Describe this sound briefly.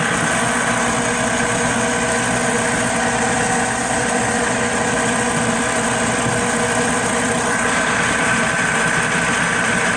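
CNC-converted manual lathe running a programmed turning pass, the spindle spinning and the tool cutting metal: a steady machine hum.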